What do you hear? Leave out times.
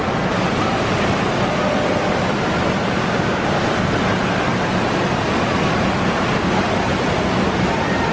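Steady rush of spraying and falling water from the fountains and water features of an indoor water park play structure.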